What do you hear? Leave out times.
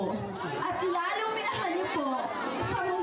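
Speech: a voice talking through a microphone and PA in a large hall, with crowd chatter behind it.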